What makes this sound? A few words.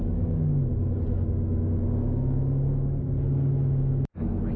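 car engine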